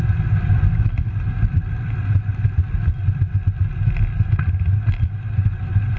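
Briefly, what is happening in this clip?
Wind rumbling over a bicycle handlebar camera's microphone as the bike rolls along, mixed with tyre noise.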